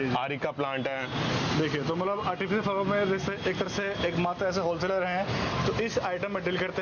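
People talking, with the steady low hum of road traffic behind them.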